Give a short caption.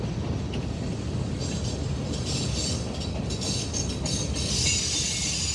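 Manifest freight train's boxcars and reefers rolling past: a steady rumble with clattering wheels on the rail joints.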